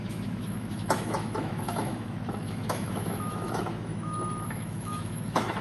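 A heavy vehicle's engine runs steadily. In the second half there are three short high beeps of a warning alarm, two longer and one brief, and a few sharp knocks sound through it.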